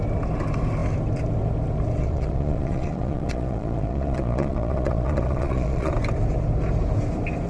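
Steady low hum inside a car's cabin, with a few faint clicks and smacks of a man chewing a mouthful of fried chicken sandwich.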